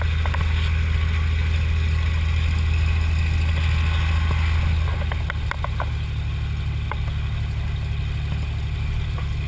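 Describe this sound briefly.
Cessna 182RG's six-cylinder Lycoming piston engine and propeller heard from inside the cabin, running steadily at low power while taxiing, with a few sharp clicks.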